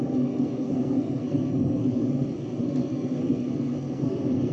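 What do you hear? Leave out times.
A 45 rpm vinyl single playing on a turntable.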